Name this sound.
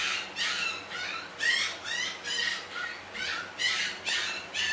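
puppy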